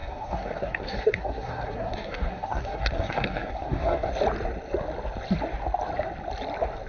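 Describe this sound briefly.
Muffled water sloshing and gurgling around someone wading through a river.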